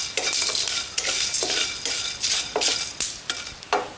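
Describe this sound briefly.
A spatula stirring and scraping whole spices around a small wok as they dry-roast, with irregular scrapes and the clicking rattle of seeds and bark against the pan.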